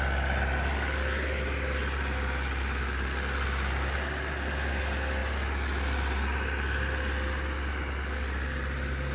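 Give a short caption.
Mahindra 475 tractor's diesel engine running steadily.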